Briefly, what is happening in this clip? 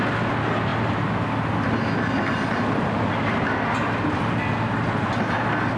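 Diesel engines of heavy demolition excavators, a Komatsu PC800-8 high-reach machine and a Cat excavator, running with a steady low drone under load, over continual irregular clattering and crunching of broken concrete and debris.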